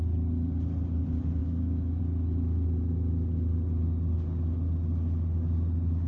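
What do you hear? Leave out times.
Bus engine and drivetrain running steadily with a low hum as the bus drives along, heard from inside the passenger saloon, the pitch rising and falling gently with the throttle.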